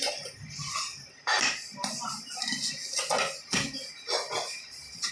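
Metal parts of a ceiling fan's housing clinking and knocking as they are handled and the bowl-shaped cover is fitted onto the motor body: a handful of sharp taps, the loudest about one and a half seconds in.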